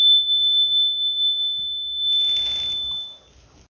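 Single-bar metal chime on a wooden resonator block ringing out after one mallet strike: one clear high tone slowly fading away and dying out about three and a half seconds in. A brief soft rustle comes near the middle.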